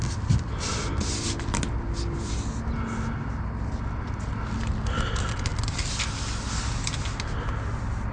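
Handling noise of adhesive foam tape being pressed into place: scattered crackling and rustling with a few sharp taps, over a low steady rumble.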